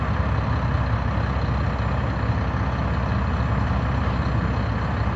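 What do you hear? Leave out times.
2010 Mack GU712 dump truck's diesel engine running steadily.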